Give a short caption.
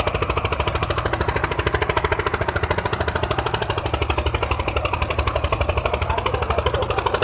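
Old Eicher tractor's diesel engine at full throttle under heavy load in a tractor tug-of-war, pounding out a fast, steady, even beat without letting up.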